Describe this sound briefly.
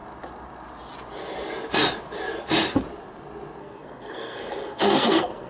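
Short puffs of breath blown onto a sand casting mould to clear loose sand from a freshly cut runner.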